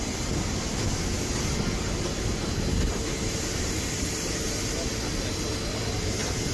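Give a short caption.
Steady drone and rush of a parked Boeing 787-9 airliner.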